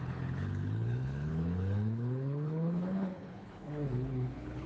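Porsche flat-six engines pulling away: a 911 GT3 accelerates with a steadily rising note for about three seconds, then drops off, and a Cayman's engine comes past about four seconds in.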